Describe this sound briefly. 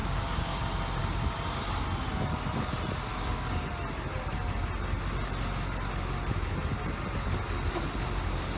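Steady low engine rumble heard from inside a vehicle.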